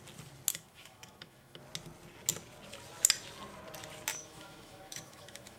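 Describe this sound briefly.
Screwdriver tip prying the wire retaining clip of the oil seal out of a scooter fork leg: irregular light metal clicks and ticks as steel catches and scrapes on the clip and tube.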